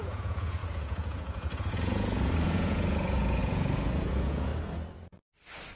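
Motorcycle engines running amid shouting voices in a loud, distorted phone recording. The sound cuts off abruptly near the end, followed by a brief whoosh transition effect.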